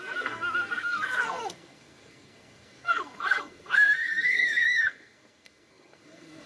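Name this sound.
child voice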